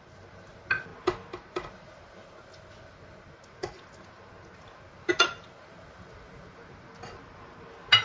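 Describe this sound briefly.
Ceramic bowls and plates clinking and knocking as a metal ladle and tongs serve food onto them: a string of separate sharp clinks, a few of them loud.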